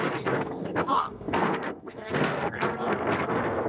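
Wind buffeting the microphone in a continuous loud rush, with faint, indistinct voices underneath.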